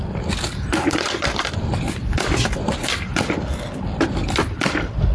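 Skateboard rolling on concrete, with a sharp clack of the deck roughly every second: tail pops and landings of ollie attempts off a skatepark bank.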